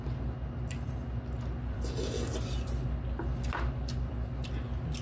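Utensils clicking and scraping against cup-noodle bowls as two people eat, a scatter of small clicks with one sharper tap about three and a half seconds in. A steady low hum runs underneath.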